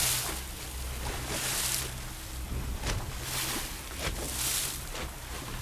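Boat underway: a steady low engine drone under the rush of the hull cutting through chop, with repeated surges of splashing spray and wind buffeting the microphone.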